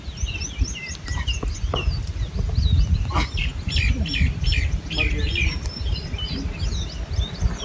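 Small birds chirping: many short, quick, high calls overlapping throughout, over a steady low rumble.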